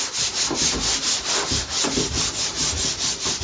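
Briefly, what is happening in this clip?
A dry-erase whiteboard being wiped with a handheld eraser.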